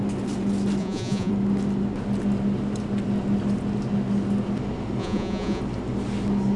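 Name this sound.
appliance hum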